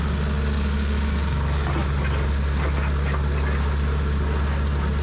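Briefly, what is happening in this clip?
Volvo 235EL excavator's diesel engine running steadily while the machine works, a low drone that shifts in pitch and strength a few times, with a few faint clicks.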